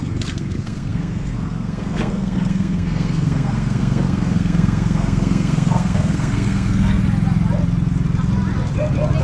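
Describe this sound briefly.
Motorcycle tricycle engines running close by in the street, a steady low rumble with background voices.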